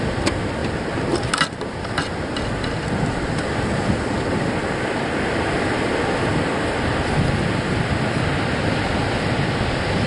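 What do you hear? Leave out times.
Surf breaking and washing up the beach, mixed with wind on the phone's microphone, a steady rushing noise.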